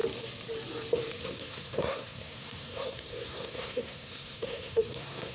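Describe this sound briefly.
Chopped onions and ground spices sizzling in a nonstick pan while a wooden spatula stirs them, with a steady hiss and frequent irregular knocks and scrapes of the spatula against the pan.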